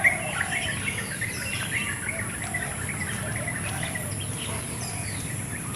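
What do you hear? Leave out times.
Birds chirping and calling in the open.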